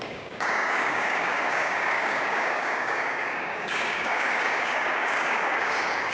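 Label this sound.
table tennis ball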